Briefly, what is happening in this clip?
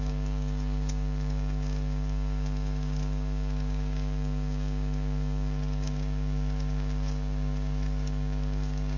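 Steady low electrical mains hum.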